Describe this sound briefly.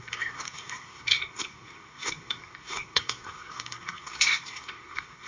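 Sticky clear slime full of foam beads and glitter being stretched and kneaded by hand in a glass dish: irregular wet clicks and pops.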